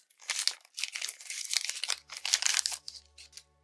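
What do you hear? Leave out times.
Foil booster-pack wrapper being torn open and crinkled by hand.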